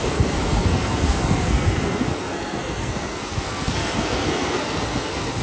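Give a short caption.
Small surf breaking and washing up a sandy beach in a steady hiss.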